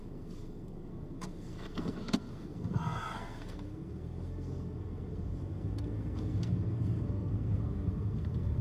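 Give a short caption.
Steady low rumble of a car driving, heard from inside the cabin.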